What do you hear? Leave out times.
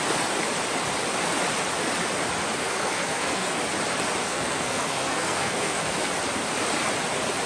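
Nantahala River water rushing steadily, a dense, even hiss of flowing water.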